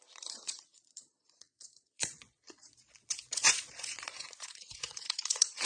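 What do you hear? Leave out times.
Foil wrapper of a Pokémon trading-card booster pack being crinkled and torn open by hand: irregular crackling and tearing.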